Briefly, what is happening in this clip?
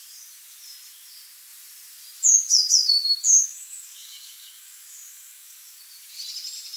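Small songbirds calling.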